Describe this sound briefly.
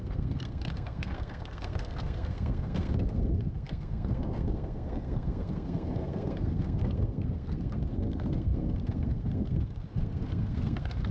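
Strong wind buffeting the microphone: a heavy, gusting rumble that rises and falls throughout.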